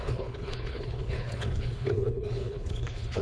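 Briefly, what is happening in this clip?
Mountain bike ridden fast over a dry, stony dirt singletrack: a steady rumble of wind buffeting the camera microphone.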